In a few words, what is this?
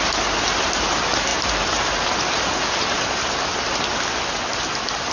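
rain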